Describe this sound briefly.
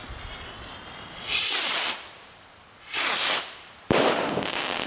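Firework rockets launching one after another, fired in sequence by an automatic rocket stand's linked fuse.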